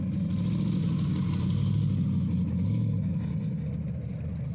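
Race-modified Jeep's engine running loud as the Jeep drives close past on the dirt drag strip. It is loudest about two seconds in and eases off a little as it moves away.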